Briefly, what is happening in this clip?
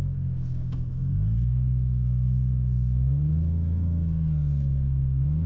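2003 Chevrolet Trailblazer's 4.2-litre straight-six engine running during slow driving.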